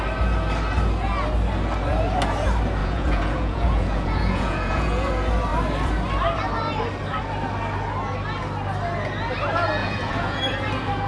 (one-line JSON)
{"date": "2010-09-05 05:00:00", "description": "Near the carousel at the Bay Beach amusement park.", "latitude": "44.53", "longitude": "-87.98", "altitude": "177", "timezone": "America/Chicago"}